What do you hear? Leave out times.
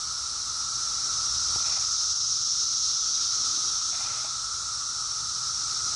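Chorus of periodical cicadas.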